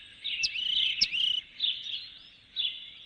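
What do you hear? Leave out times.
Small birds chirping and twittering without a break, many short, quick calls overlapping.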